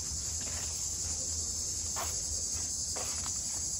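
Steady high-pitched insect chorus, like crickets, trilling without a break, with a couple of faint soft taps about two and three seconds in.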